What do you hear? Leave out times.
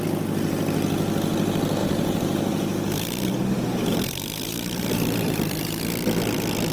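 Fiat 352C Montagna crawler tractor's four-cylinder 1900 cc diesel engine running steadily as the tractor is driven.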